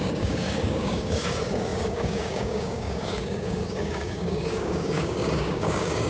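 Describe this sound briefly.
Jets of milk squirting by hand from a water buffalo's teats into a steel bucket of frothy milk, a repeated hissing spray with each pull.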